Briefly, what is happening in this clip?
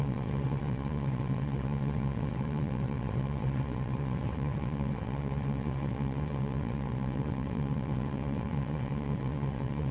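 Cummins ISL9 inline-six diesel engine of a 2012 NABI 40-SFW transit bus, heard on board.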